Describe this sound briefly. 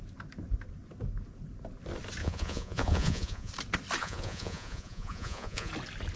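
Knocks, clicks and rubbing from an angler moving about on a plastic Hobie fishing kayak and handling gear.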